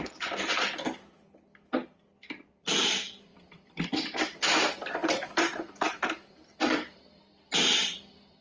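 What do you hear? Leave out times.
Shark upright vacuum's clear plastic dust canister being emptied into a kitchen bin: a run of plastic clicks, knocks and rattles as it is opened and tapped.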